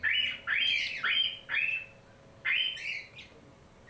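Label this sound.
parrot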